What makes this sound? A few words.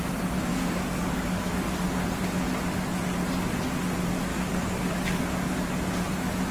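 kitchen equipment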